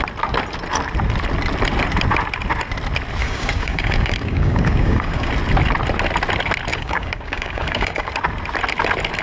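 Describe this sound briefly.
Mountain bike descending a stony dirt singletrack at speed: tyres crunching over stones and roots and the bike rattling with a constant stream of clicks and knocks, over a low rumble of wind on the microphone.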